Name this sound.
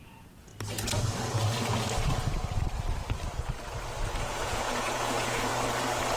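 well pump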